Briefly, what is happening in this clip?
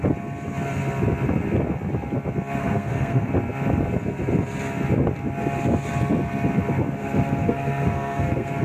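Motorboat engine running steadily at speed, a constant low hum over the rush and splash of water against the hull, with wind noise on the microphone.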